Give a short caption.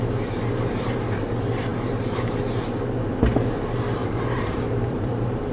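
Wooden spoon stirring a thick melting cheese sauce in a pan, rubbing and scraping against the bottom and sides, over a steady low hum.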